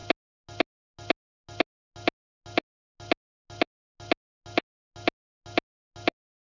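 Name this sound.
tick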